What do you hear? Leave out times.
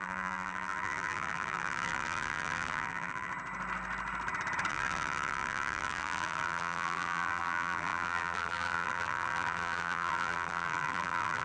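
Honda Foreman 450 ES ATV's single-cylinder four-stroke engine running while towing sleds on snow.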